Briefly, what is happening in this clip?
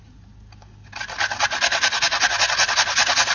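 Garlic cloves being grated on a stainless-steel box grater: long spells of fast, even rasping strokes, the loudest sound here.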